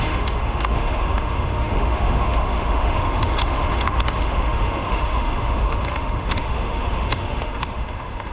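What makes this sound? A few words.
motorcycle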